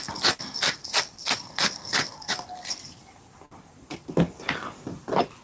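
Hand-twisted spice mill grinding, a regular crunching click about three times a second, stopping about three seconds in; a few softer clicks follow near the end.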